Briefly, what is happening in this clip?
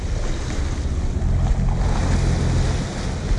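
Fishing boat's engine running with a steady low hum.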